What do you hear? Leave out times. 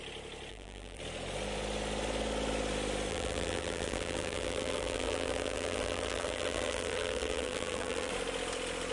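Kubota compact tractor's diesel engine running.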